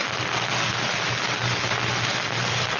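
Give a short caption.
Surface hiss and crackle of an old film soundtrack during a pause.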